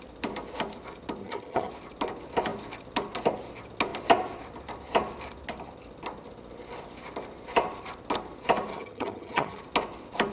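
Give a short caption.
Metal clicks and clanks of a wrench working a hydraulic quick-coupler fitting as it is tightened.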